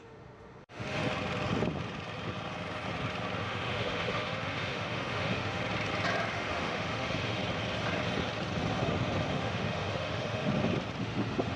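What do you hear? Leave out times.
Caterpillar backhoe loader's diesel engine running as the machine drives along a dirt track, slowly growing fainter.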